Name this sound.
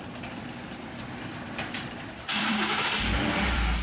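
car engine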